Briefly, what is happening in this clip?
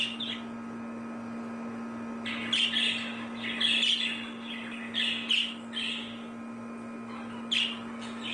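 Budgerigars chirping and warbling in a fast, busy stream of short chirps.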